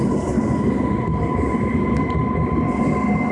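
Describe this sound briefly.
Madrid Metro series 5200 train running, a loud steady rumble with a high whine held at one pitch throughout.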